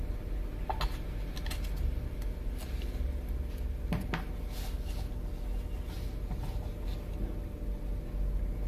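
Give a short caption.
Scattered small plastic clicks and crinkles as a plastic bottle of two-stroke oil is handled and its screw cap and foil seal are opened, over a steady low hum.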